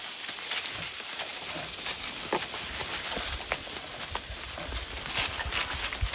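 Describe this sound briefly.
Goats browsing in woodland undergrowth.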